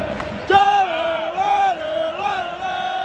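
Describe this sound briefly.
Football crowd in a stadium singing a chant together in unison.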